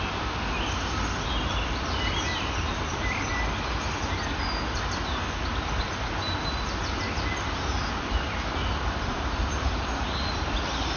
Soundscapes > Nature
Summer Forrest ambience, Balcome, East Sussex, UK
Forrest ambience, recording in a forrest near Balcombe, East Sussex - UK. 6/6/25
birds, birdsong, field-recording, forrest, nature, summer, UK